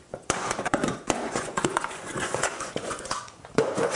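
Cardboard shipping box being opened by hand: irregular crackling, tearing and rustling of packing tape and cardboard flaps, starting about half a second in.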